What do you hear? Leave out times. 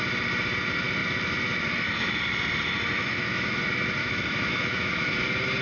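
Vintage snowmobile's two-stroke engine running steadily at cruising speed, heard from the driver's seat, its pitch rising and falling a little with the throttle.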